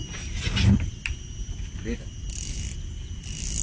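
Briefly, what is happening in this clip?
Steady high-pitched insect drone.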